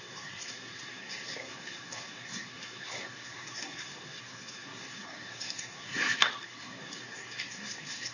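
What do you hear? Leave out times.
Pork belly sizzling on a tabletop grill plate, a steady hiss.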